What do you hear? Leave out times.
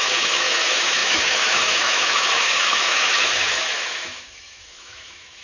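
Mutton pieces sizzling loudly in hot ghee in an aluminium pressure cooker.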